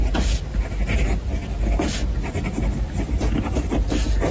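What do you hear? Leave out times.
Fineliner pen writing on a lined notebook page: faint, short, irregular scratching strokes over a low steady room hum.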